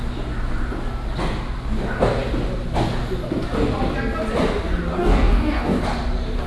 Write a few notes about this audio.
in the station platform, Frog sound